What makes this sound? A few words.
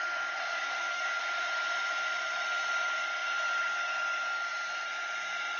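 heat gun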